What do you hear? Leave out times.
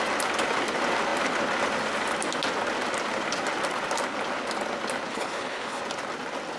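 Steady rain falling on window glass, with scattered sharp ticks of single drops.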